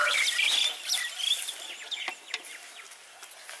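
A loud animal call right at the start, fading over the first second and a half, followed by several short, fainter high calls.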